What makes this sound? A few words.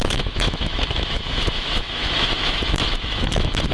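tractor engine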